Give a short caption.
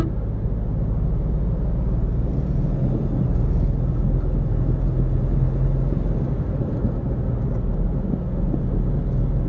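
Steady low rumble of road and engine noise inside a moving car's cabin.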